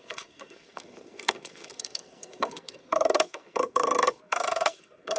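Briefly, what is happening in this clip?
Hammering and knocking on wooden framing: rapid runs of thuds, as boards and rafters are nailed by hand with a hammer.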